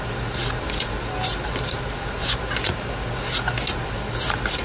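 A stack of Magic: The Gathering cards being leafed through one card at a time, paper sliding against paper in short swishes about twice a second, over a low steady hum.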